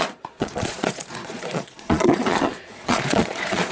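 Plastic bags and cellophane-wrapped boxes crinkling and rustling as they are moved about inside a cardboard box, in several uneven bursts with a few small knocks.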